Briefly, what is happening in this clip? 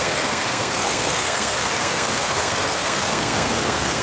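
Lockheed L-1011 TriStar auxiliary power unit, a Pratt & Whitney ST6L-73 twin-shaft gas turbine derived from the PT6, running steadily: a loud, even rushing noise with a thin high whine on top.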